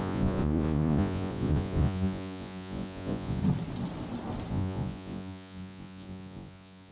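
Rolling thunder, loudest about a second in and slowly dying away.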